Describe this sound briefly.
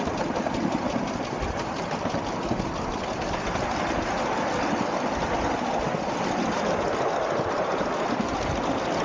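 Miniature ride-on steam locomotive hauling a passenger car, running steadily with a rapid, even clatter of exhaust beats and wheels on the track.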